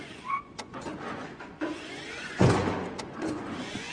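Small electric cart's motor whining, its pitch gliding up and down, with a loud bump about two and a half seconds in and a few lighter clicks before it.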